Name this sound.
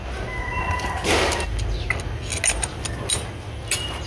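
rooster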